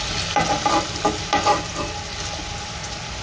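Potato cubes frying in hot oil in a nonstick kadhai, a steady sizzle, while a metal slotted spoon scrapes and taps against the pan about five times in the first half as the fried potatoes are lifted out.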